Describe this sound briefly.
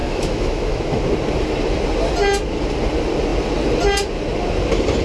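An R33WF subway train running along the tracks with a steady rumble.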